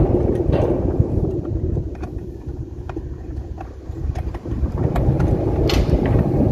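Scattered small clicks and taps of a hand tool and fingers on a floodlight's aluminium housing as its cover screws are fastened, over a steady low rumble.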